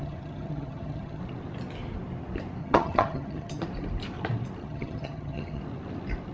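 Chopsticks tapping and clicking against an instant-noodle cup and its food, with two sharper clacks about three seconds in.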